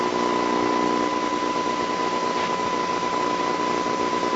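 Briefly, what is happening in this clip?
Steady hiss with a constant high whine and a low hum underneath, unchanging throughout: the background noise of an old videotape recording, with no other sound standing out.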